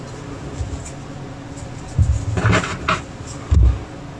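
Hands handling small parts of a disassembled folding knife on a work surface. Light rubbing and scraping come about two to three seconds in, then a single dull knock just before four seconds.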